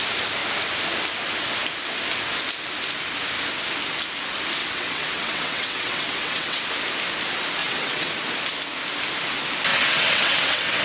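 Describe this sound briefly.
Heavy rain pouring down onto a yard, pavement and street in a steady hiss.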